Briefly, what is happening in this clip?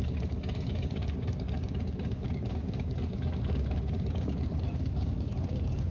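Many large motorcycle engines idling together in a steady, loud low rumble.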